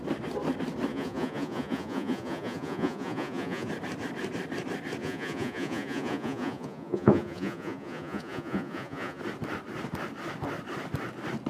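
Large horsehair shoe brush buffing a polished leather boot in quick back-and-forth strokes, about six a second, bringing up the shine as the final step after polishing. The brushing pauses briefly about six and a half seconds in, with a single sharp knock, then carries on.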